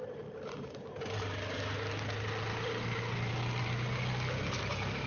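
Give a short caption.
Motorized bicycle's small engine running as the bike rides along.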